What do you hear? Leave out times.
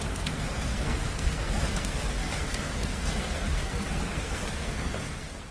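Steady heavy rain with a low rumble underneath.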